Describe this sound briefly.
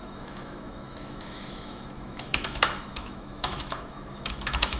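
Computer keyboard typing: a few scattered key clicks.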